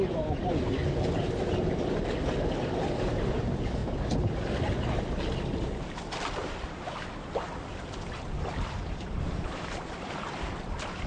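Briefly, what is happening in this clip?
Wind rushing over the microphone with choppy sea washing around a small outrigger boat, broken by a few light knocks.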